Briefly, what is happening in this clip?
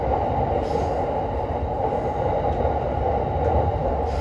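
Train running, heard from inside the passenger car: steady rumble of wheels on the rails with a constant mid-pitched whine.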